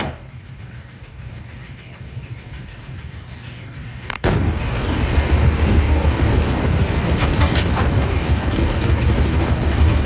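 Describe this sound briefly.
A few light clicks.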